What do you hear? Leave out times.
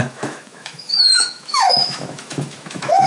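German Shepherd whining and "talking", eager to go outside.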